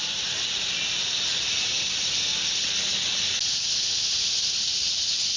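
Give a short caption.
A large roosting flock of starlings chattering in trees, countless calls blending into a dense, steady hiss.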